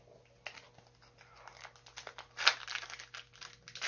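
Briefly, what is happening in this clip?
Foil wrapper of a Yu-Gi-Oh booster pack being crinkled and torn open by hand.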